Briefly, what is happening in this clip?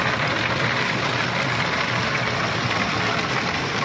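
Walnut hulling machine running with a load of walnuts churning in its drum as the green hulls are stripped off.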